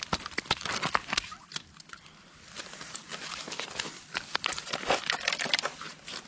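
Irregular crunching and crackling of snow and slushy ice under hands and knees at an ice-fishing hole while a freshly landed walleye and tip-up line are handled, easing off briefly about one and a half seconds in.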